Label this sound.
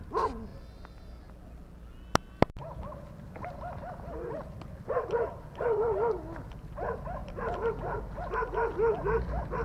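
dog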